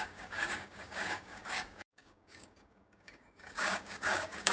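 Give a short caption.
Bottle gourd being grated on a stainless steel box grater.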